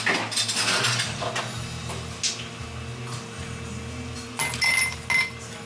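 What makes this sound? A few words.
ice in glass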